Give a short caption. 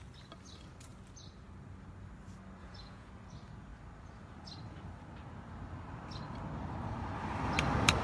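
Small hatchet chopping wood.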